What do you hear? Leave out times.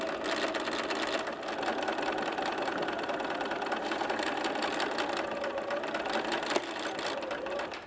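Bernina sewing machine stitching a seam.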